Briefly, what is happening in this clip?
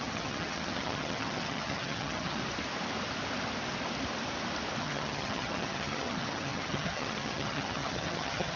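Shallow stream rushing over a flat rock bed.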